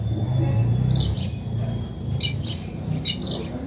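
Caged jilguero (brown-backed solitaire) giving a few short, faint high notes, twice in small groups, over a steady low background hum.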